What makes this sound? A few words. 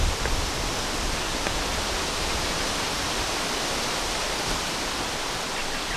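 ambient noise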